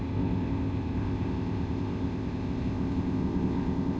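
Semi truck's diesel engine running steadily at a held speed, growing a little louder about two and a half seconds in.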